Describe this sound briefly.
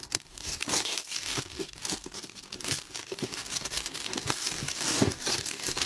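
Clear plastic shrink-wrap being peeled and torn off a cardboard model kit box.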